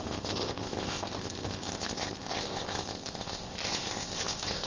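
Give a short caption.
A dry tinder nest being pulled apart and fluffed by hand, its fibres crinkling and crackling.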